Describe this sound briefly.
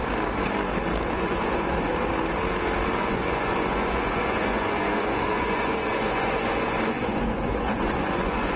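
Dirt-track race car engine running hard at racing speed, heard from inside the cockpit over constant wind and track noise. Its pitch rises and falls.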